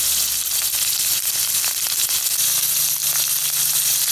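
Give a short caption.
Vegetables sizzling in hot oil in a wok: a steady frying hiss dotted with small crackles and pops as onion, garlic and Baguio beans (green beans) cook.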